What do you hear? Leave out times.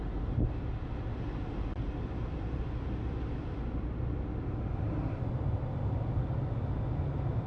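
2025 Toyota Corolla idling, heard from inside the cabin as a steady low hum.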